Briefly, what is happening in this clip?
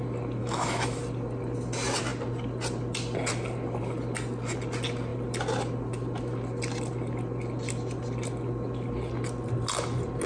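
Close-up chewing and biting of tacos, with scattered short crunches and clicks.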